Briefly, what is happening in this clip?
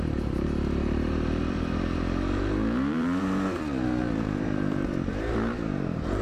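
Beta 500 RS single-cylinder four-stroke dirt bike engine through an FMF PowerCore 4 exhaust, heard from the rider's seat while riding. The pitch rises and falls repeatedly as the throttle is opened and closed.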